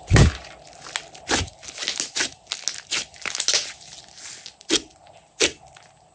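Hands squishing and kneading thick slime (glossy slime mixed with clay and makeup), with a sharp pop a little under half a second in and a run of smaller crackling pops and clicks as pockets of air burst in it.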